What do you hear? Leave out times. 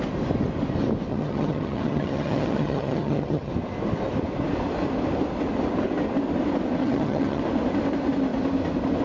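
Empty intermodal cars of a Union Pacific freight train rolling past at speed: a steady clatter of steel wheels on the rails.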